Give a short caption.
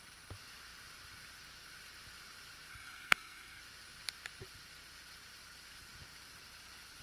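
Steady hiss of a waterfall's falling water.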